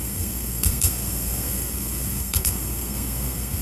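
Two pairs of faint, sharp computer mouse clicks, about a second in and again about two and a half seconds in, over near silence.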